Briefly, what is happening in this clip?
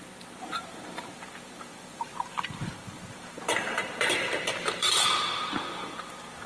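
Light clinks and taps of metal and glass altar vessels being handled during communion.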